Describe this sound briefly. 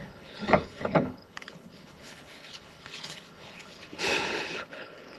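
Irregular metal knocks and clunks as gloved hands work the belt pulley and housing of a disc mower gearbox.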